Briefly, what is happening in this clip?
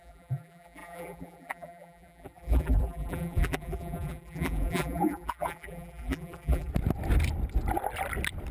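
Water sloshing, gurgling and splashing around a waterproof camera carried by a swimming snorkeler, heard muffled through the housing as it moves between underwater and the surface.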